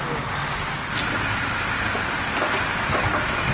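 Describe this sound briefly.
Steady roar of vehicle traffic, with a low engine hum and a few light clicks.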